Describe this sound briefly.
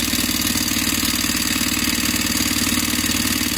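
Okmo Microcosm Rider-Ericsson hot-air pumping engine running steadily with its gas burner lit.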